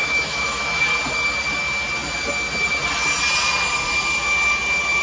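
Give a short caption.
Stick vacuum cleaner running steadily: an even, high motor whine over a rushing air hiss.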